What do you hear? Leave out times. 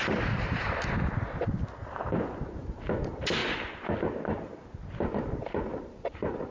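Gunfire in a firefight: scattered shots and short bursts at irregular intervals, with about six louder blasts, each trailing a long echo.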